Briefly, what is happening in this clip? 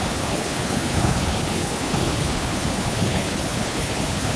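Waterfall and the rocky stream below it rushing in a steady, dense roar of water.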